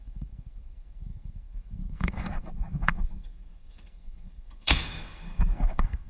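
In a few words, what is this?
car door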